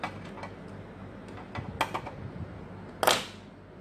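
Diagonal side cutters clicking as they are worked around a power supply wire bundle, then one sharp snap about three seconds in as they cut through the green wire of the power supply harness.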